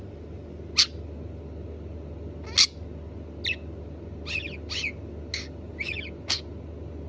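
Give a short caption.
Budgerigar chirping: about a dozen short, high chirps at irregular intervals, some of them wavering into a brief chatter.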